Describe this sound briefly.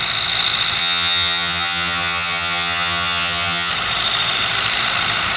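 Ford farm tractor's diesel engine running steadily, pulling and driving a Fransgård SV-250SE swath turner as it picks up and turns straw. A steady high whine sits over the engine, and the machinery grows gradually louder as it comes closer.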